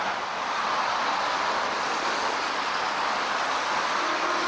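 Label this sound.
road traffic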